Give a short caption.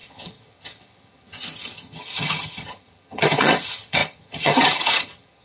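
Rummaging in a small refrigerator: rustling and knocking as things inside are moved about, in several short bursts.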